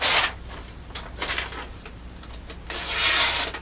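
A sheet of paper rustles briefly, then there is a longer, dry papery hiss near the end as a freshly stropped knife slices through the sheet. This is a paper-cutting test of the edge's sharpness.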